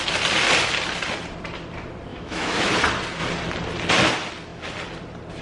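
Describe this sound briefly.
Clear plastic garment bag crinkling and rustling in bursts as a shirt is unwrapped by hand.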